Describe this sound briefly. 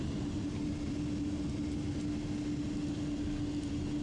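Jet airliner cabin noise while taxiing on the ground: the engines run at idle with a steady low hum over a constant rumble.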